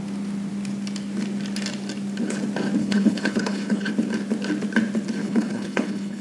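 Small irregular clicks and scrapes of a screwdriver working a wire into the screw terminal of a door-entry kit's power supply, over a steady low hum.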